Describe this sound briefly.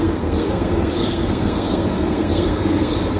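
Small birds chirping rapidly and continuously over a steady low hum.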